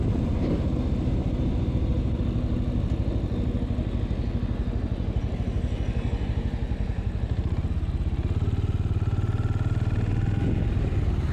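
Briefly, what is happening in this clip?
Benelli Imperiale 400's single-cylinder engine running as the bike is ridden, heard from the rider's seat.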